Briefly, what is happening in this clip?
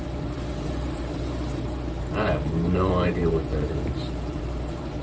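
Aquarium filter running: a steady low hum with water moving and trickling.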